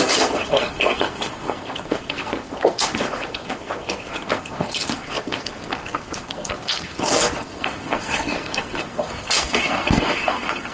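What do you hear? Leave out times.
Close-miked slurping and chewing of cold buckwheat noodles (naengmyeon) in broth, with wet clicks and crackles throughout.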